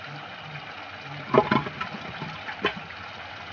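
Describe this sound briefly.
Thick rajma masala gravy bubbling in a kadai with a steady hiss, while a metal slotted spoon stirs it and now and then scrapes and knocks against the pan. It is being cooked down until the oil separates and rises to the top.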